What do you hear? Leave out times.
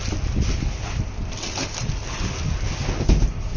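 Plastic bags crinkling and foam packing rubbing as a wrapped microscope and its head are lifted out of a cardboard carton.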